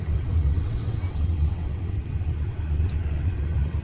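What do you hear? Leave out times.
Long intermodal freight train rolling past, a steady low rumble of its wheels and cars on the rails.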